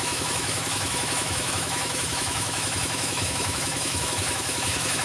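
Small horizontal single-cylinder diesel engine of a portable sawmill idling steadily with an even firing beat, the saw not cutting.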